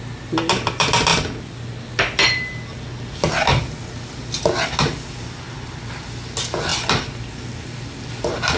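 A spoon stirring and scraping dry rice and vermicelli in a granite-coated pot while they toast in fat. The scrapes and knocks come in bursts every second or two, with one short ringing clink about two and a half seconds in.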